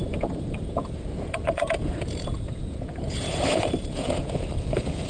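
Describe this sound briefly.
Gear being handled in an anchored canoe: small knocks on the hull over a steady low rumble of water and wind on the microphone.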